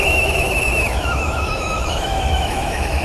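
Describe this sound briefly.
MST CMX Jimny RC crawler's electric motor and geartrain whining as it drives, the pitch wavering and briefly dipping and rising again with the throttle.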